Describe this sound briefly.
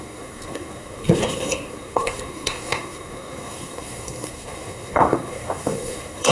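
Wooden spatula knocking chopped onion out of a small bowl into a stainless steel frying pan.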